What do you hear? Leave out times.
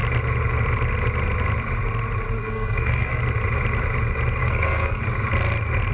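Dirt-track spec modified race car's engine running, heard from on board in the open cockpit.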